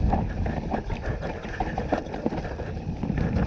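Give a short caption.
Full-suspension mountain bike descending a rough trail: tyres rumbling over dirt and rock, with the bike knocking and clattering over bumps throughout. Wind buffets the helmet-mounted camera's microphone.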